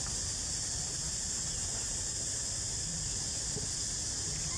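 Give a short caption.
A steady high-pitched hiss.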